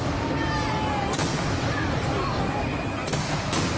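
Crowd chatter with sharp bangs cutting through: one about one and a half seconds in and two in quick succession near the end.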